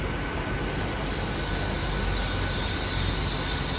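A train running: a steady rumble with a thin high whine, and a higher-pitched whine that comes in about a second in.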